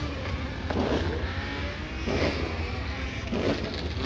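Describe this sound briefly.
Car engines running under a steady low rumble.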